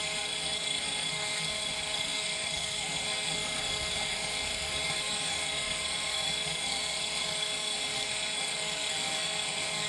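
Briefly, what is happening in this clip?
Homemade gas turbine running at a steady speed: a constant high whine with several held tones over a rushing noise. It is turning its nylon reduction gears with no generator load attached.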